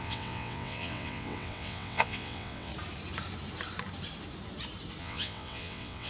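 Outdoor ambience of short high chirps and squeaks over a steady low rumble, with one sharp click a little over one and a half seconds in and a falling squeak about five seconds in.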